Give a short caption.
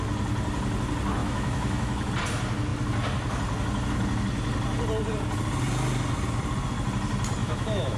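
Royal Enfield Himalayan's 411 cc single-cylinder engine running steadily at low speed while the motorcycle rides onto and along a ferry's car deck. Two sharp knocks come late on.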